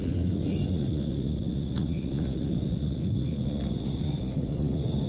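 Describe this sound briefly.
A chorus of crickets and other night insects trilling steadily at several high pitches, over a low rumbling noise.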